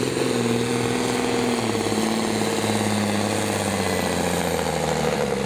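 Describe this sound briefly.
Sport-class pulling tractor's diesel engine running hard at steady high revs under full load while it drags the weight sled.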